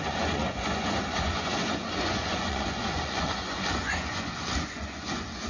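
Wind buffeting the microphone in a low rumble, with scraping and crunching in snow as a plastic kayak is dragged away over it.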